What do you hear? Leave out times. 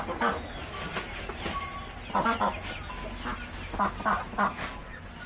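Farm animals calling.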